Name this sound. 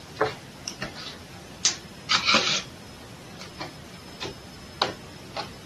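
slime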